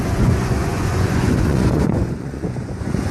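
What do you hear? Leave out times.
Motor yacht under way: a steady low engine drone mixed with rushing water from the wake and wind buffeting the microphone.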